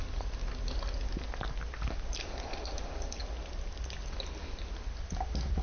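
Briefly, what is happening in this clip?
Close-miked chewing and wet mouth sounds of someone eating dolma (rice-stuffed vine leaves), with scattered small clicks.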